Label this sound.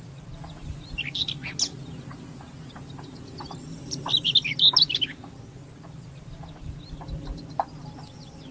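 warbler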